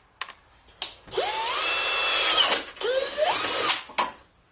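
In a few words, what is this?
drill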